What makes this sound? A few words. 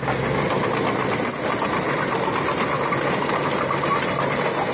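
bulldozer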